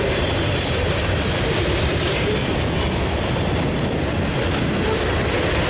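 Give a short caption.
Freight cars (covered hoppers, tank cars and an autorack) rolling past close by. Their steel wheels make a steady rumble and clatter on the rails.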